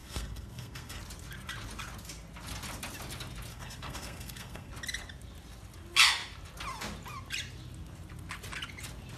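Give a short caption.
Budgerigars in an aviary giving scattered short, sharp chirps and calls.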